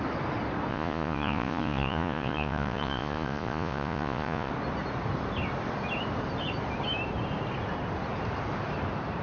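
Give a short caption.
Outdoor ambience.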